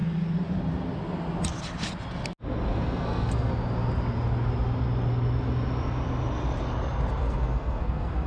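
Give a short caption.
Steady rumble of road traffic, with a few light knocks.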